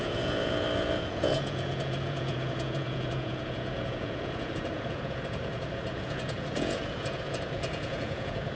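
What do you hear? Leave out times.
Road traffic heard from a motorbike: a steady engine hum with cars and scooters running close by.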